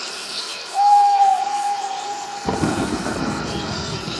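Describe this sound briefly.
Nature ambience of bird calls and hoots over faint high chirping, with a longer held call and a short falling call.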